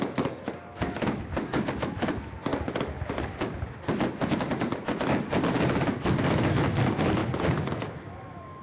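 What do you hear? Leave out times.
Aerial fireworks going off in a rapid barrage: many overlapping bangs and crackles.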